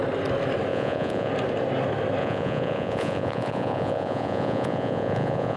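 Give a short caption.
Several racing jet skis' engines running hard together, their pitch rising and falling as they accelerate and turn.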